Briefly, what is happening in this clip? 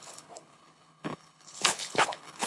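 Handling noise from a handheld camera being moved about: a handful of short rustles and bumps at irregular intervals, with near quiet between them.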